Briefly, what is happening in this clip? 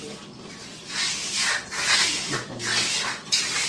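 Steel hand trowel scraping and smoothing over a freshly laid cement floor, in a run of short, irregular strokes.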